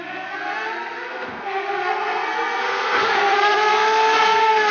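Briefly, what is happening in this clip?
Ferrari FXX Evolution's V12 at full throttle.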